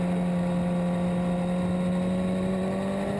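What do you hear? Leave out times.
Suzuki GSX-R750 inline-four engine running hard on track, heard from on board.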